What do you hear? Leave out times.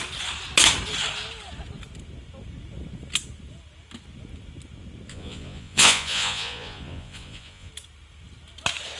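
Shotguns firing at clay targets.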